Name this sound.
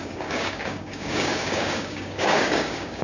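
paper pages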